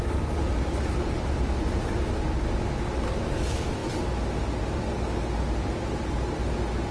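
Cabin sound of a 2018 New Flyer XDE40 diesel-electric hybrid bus under way: the Cummins B6.7 diesel and BAE HybriDrive electric drive run with a steady low rumble and a few steady tones over road noise. A brief hiss comes about four seconds in.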